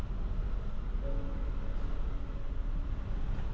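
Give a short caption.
Four-wheel-drive Jeep driving through deep snow: a steady low rumble of engine and tyres.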